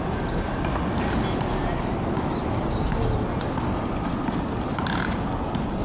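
A white domestic pigeon's feet tapping on wooden bench slats as it steps about: sharp single clicks at irregular intervals, roughly one a second, over a steady background hiss.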